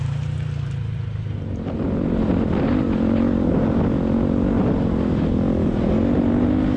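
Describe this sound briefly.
Off-road vehicle engines.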